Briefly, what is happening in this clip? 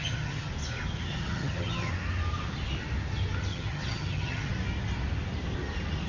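A chorus of many small birds chirping and singing, dense short high calls and quick falling notes overlapping throughout, over a low steady rumble.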